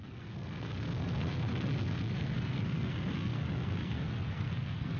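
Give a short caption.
Avro Vulcan's four Olympus turbojets running as the bomber rolls along the runway.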